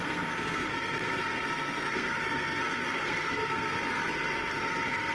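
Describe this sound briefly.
Small benchtop metal lathe running with its chuck spinning while a cutter trims the leftover end off a small screw: a steady whine with several held tones.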